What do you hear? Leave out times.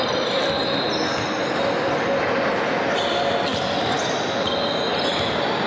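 Basketball game on a hardwood gym court: the ball bouncing and sneakers squeaking in many short high chirps as players move, over a steady background of voices.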